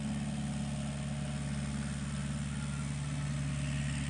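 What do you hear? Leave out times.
Kubota L5018 tractor's diesel engine running steadily under load while driving a rear-mounted rotary tiller.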